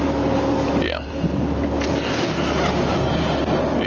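Steady loud rushing noise with a low hum inside a car's back seat, typical of the cabin's engine and ventilation noise and passing traffic. There is a brief vocal sound about a second in.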